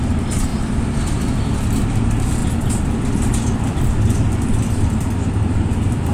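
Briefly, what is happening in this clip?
Mercedes-Benz Citaro city bus heard from inside while driving: a steady engine drone with road noise.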